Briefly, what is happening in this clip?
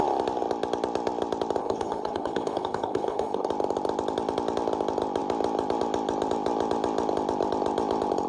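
Ported Husqvarna 359 two-stroke chainsaw being started.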